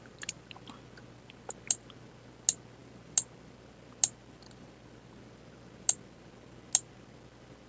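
Computer mouse clicking: about six sharp single clicks at irregular intervals over a quiet room.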